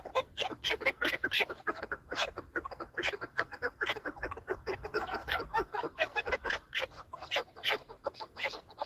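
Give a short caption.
Chukar partridges calling: a rapid, unbroken series of short sharp calls.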